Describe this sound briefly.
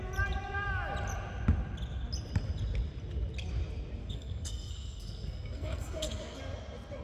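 Basketballs bouncing on a hardwood court, with players' shouts and calls in a large arena.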